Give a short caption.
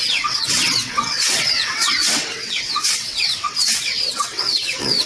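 Chickens clucking, with many short falling cheeps repeated throughout, over scattered sharp crackles and pops.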